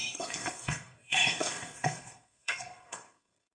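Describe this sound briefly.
Dough being kneaded by hand in a stainless steel bowl: a scatter of short, faint squishes and light taps on the metal.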